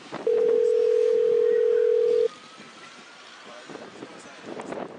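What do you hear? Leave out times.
Telephone ringback tone.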